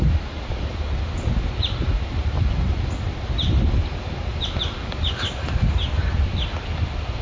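Birds chirping: short, high, downward chirps every second or so, with a quick run of them around the middle. Under them runs a low rumble of wind on the microphone.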